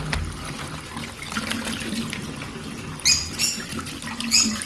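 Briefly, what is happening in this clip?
Tap water running steadily into a ceramic wash basin.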